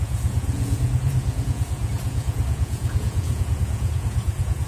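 Steady low rumble with a quick, even flutter in loudness.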